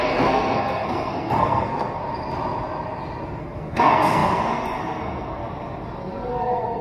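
Racquetball rally: the hard rubber ball cracking off racquets and the court walls, each hit ringing out with a long echo in the enclosed court. The loudest hits come about a second in and about three and a half seconds in.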